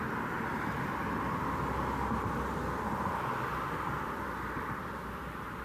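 Sentry 7V8 outdoor warning siren sounding a steady tone, growing quieter over the last couple of seconds.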